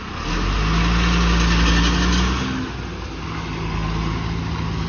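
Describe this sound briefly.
Diesel engine of a Tata dump truck running as the truck pulls up close and moves past, its pitch rising and stepping as it is driven. A louder surge of engine comes late on, with a hiss over it.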